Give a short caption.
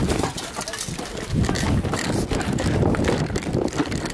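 Quick, irregular footsteps of someone running.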